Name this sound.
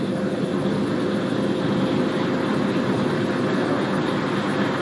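rocket engine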